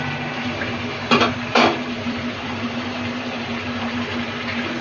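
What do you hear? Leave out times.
Metal kitchen utensils being handled.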